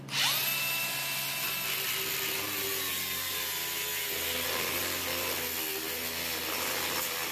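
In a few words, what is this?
angle grinder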